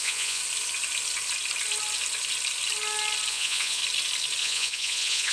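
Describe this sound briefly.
Ginger-garlic paste going into hot cooking oil.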